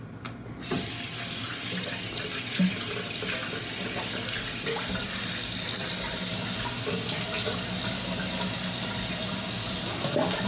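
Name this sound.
water tap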